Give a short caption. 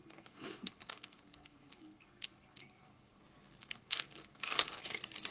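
A card pack's wrapper being torn open and crumpled in the hands, with irregular crinkling and tearing.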